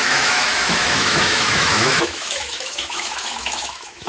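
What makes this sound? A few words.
vacuum cleaner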